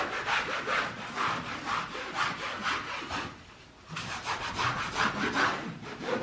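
A wall being scrubbed by hand, quick back-and-forth rubbing strokes, with a short pause about three and a half seconds in before the scrubbing resumes.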